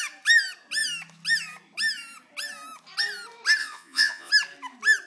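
Four-week-old Cocker Spaniel puppies crying: an unbroken run of short, high-pitched whining cries, each rising and then falling in pitch, about two to three a second.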